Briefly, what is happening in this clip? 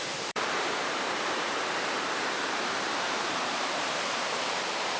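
Waterfall rushing: a steady, loud wash of falling water.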